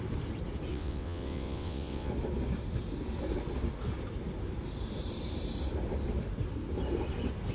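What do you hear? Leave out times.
CrossCountry High Speed Train (Class 43 power cars with Mark 3 coaches) rolling past along the platform: a steady low rumble with wheel-and-rail clatter and a few short, thin squeals from the wheels.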